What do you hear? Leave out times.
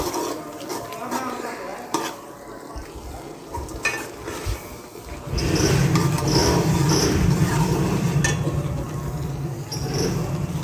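Steel ladle stirring peas masala in a steel cooking pot, with a few sharp knocks of metal on metal.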